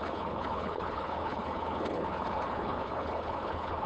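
Subaru Forester's engine running steadily near idle, with no revving.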